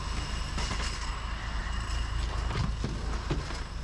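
Plastic crates of whitebait rattling as they roll along a metal roller conveyor, over a steady low engine hum.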